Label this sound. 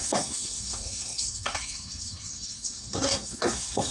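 wok stirring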